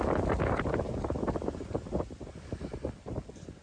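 Wind buffeting the microphone in rough gusts, loudest in the first two seconds and then easing off.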